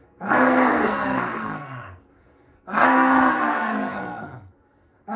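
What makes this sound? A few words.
human roar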